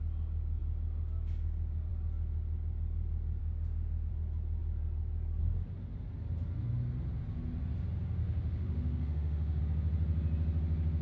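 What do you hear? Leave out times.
KiHa 40 diesel railcar engine idling with a steady low hum, heard from inside the car.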